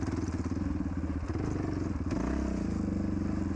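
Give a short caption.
Yamaha Raptor 700 quad's single-cylinder four-stroke engine running under race load, its pitch repeatedly rising and falling as the throttle is opened and closed.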